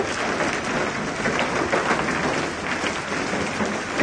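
Hailstorm: a dense, steady clatter of large hailstones striking hard surfaces, with one sharper, louder knock about one and a half seconds in.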